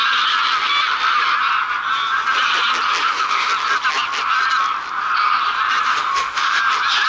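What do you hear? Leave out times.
A large flock of greylag geese honking, many overlapping calls at once in a continuous chorus.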